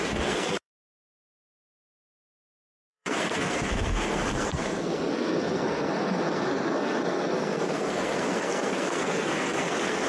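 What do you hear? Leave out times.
Mountain stream running over rocks in shallow riffles: a steady, even rush of water, with a few brief low bumps.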